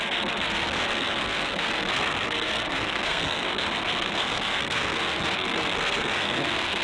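Taiko drums played hard and continuously. The drumming is loud enough to overload the recording into a steady, distorted roar in which the single strokes barely stand out.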